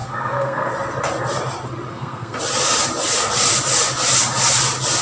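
Chalkboard duster rubbed over a chalk-covered board, erasing the writing. Soft scraping at first, then from about two and a half seconds in louder back-and-forth strokes, about three a second.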